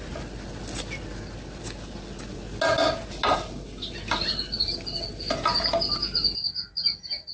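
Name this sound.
bird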